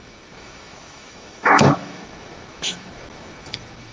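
A lull on an online meeting's open microphones, broken about halfway by one short, sharp noise, then a fainter soft puff and a tiny click.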